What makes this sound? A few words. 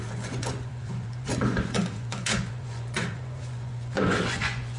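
angle grinder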